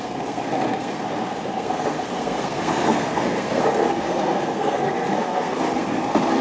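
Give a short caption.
Steady rushing noise of a moving dog sled, its runners sliding over snow with wind on the microphone.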